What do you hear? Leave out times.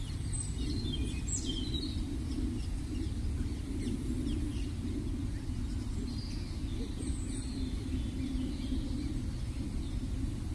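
Wild birds calling over a steady low rumble.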